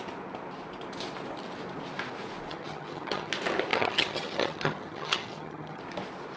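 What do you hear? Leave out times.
A page of a spiral-bound paper notebook being turned over and smoothed flat: paper rustling and crinkling.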